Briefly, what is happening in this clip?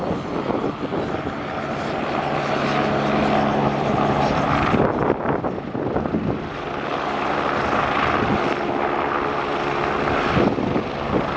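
2002 Agusta A109E Power twin-turbine helicopter in flight on approach: main rotor beating over the whine of the turbines, growing louder as it comes closer and low over the field.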